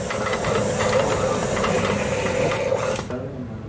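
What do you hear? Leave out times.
Electric mixer running steadily as it kneads a stiff fresh egg-pasta dough, with a grinding, rasping churn.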